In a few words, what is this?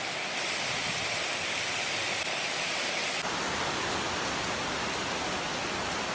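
rain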